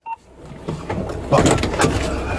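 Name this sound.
siren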